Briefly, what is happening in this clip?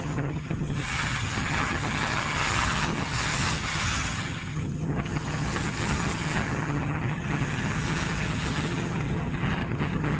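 Wind rushing over a moving camera's microphone as a skier runs fast down a groomed piste.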